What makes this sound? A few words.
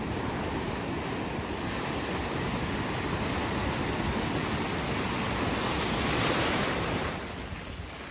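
ocean surf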